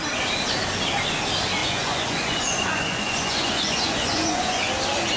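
Many caged competition songbirds singing at once, cucak ijo (greater green leafbirds) among them: a dense, unbroken chorus of overlapping whistles and chirps, with one longer whistle about two and a half seconds in.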